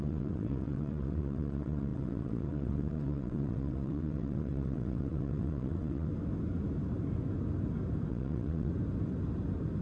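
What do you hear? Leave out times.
Steady cabin noise inside a Boeing 737-700 airliner on approach: an even, deep rumble of airflow and its CFM56-7B turbofan engines.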